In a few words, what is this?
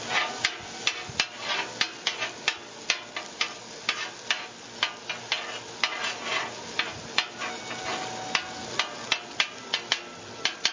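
griddle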